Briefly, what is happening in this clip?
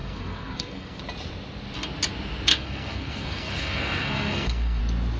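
Steady machinery hum in the background, with a few sharp clicks and taps of small metal fuel-pump parts, a ball and spring, being fitted into a valve body by hand.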